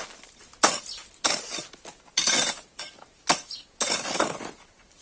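Metal hoe blade chopping and scraping into dry, stony earth, digging out a drainage channel. The strokes come about one a second: some sharp clinks as the blade hits stones, some longer scrapes as soil is dragged out.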